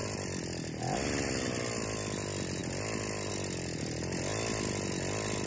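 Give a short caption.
TL43 two-stroke brush-cutter engine, just assembled, on a test start: it fires in several short bursts that die away.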